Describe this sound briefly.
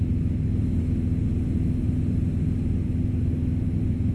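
A light airplane's engine and propeller running steadily, heard inside the cabin as a constant low drone with a steady hum.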